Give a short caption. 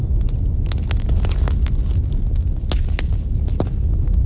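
Handling noise from a paper booklet and the phone filming it: a steady low rumble with irregular faint crackles and clicks.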